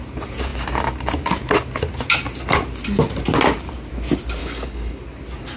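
A rigid white cardboard gift box being handled as its tight-fitting lid is worked off: a scatter of short scrapes, taps and rustles that thin out in the last couple of seconds.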